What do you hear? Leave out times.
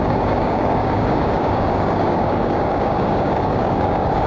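KTM 950 SMR's V-twin engine running steadily while riding at road speed, almost buried in heavy wind rush over the camera microphone. The engine pitch rises and falls a little with the throttle through the bends.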